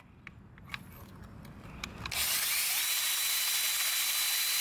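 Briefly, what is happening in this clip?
Cordless drill drilling out the screws of a bike lock's plastic housing, running in repeated bursts with pauses between them.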